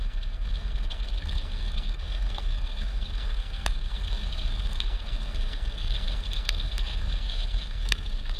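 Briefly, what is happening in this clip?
Riding noise from a Yamaha Xmax 300 scooter on a rain-wet street: a steady rush of wind and tyre noise on the microphone with a low rumble, and scattered sharp ticks throughout.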